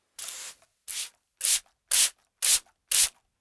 Soundscapes > Indoors
spray bottle, on-field rec, zoom h1e + noise reduction
bottle, spraying, sprays, water, splash, cleaner, plastic, container, scatter, spray